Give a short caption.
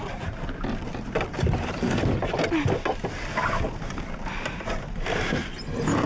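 Scattered knocks and clatter of wood as people handle the rails and boards of an old wooden farm wagon, with a few short higher sounds in between.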